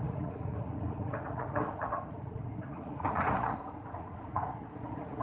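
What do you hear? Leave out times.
Tata Hitachi excavator's diesel engine running steadily.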